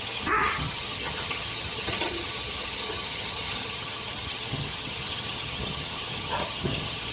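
Bacon sizzling on a hot electric contact grill, a steady hiss, with a few light clicks from metal tongs and one brief louder sound about half a second in.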